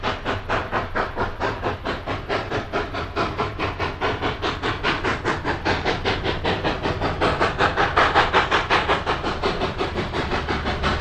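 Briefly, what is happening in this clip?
Rio Grande K36 narrow-gauge 2-8-2 steam locomotive working hard up a 4% grade.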